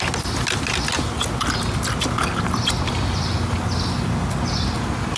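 Scattered light clicks and taps from hands working the controls of an Echo handheld gas leaf blower while it is readied to start, with one sharper click near the end; the engine is not running.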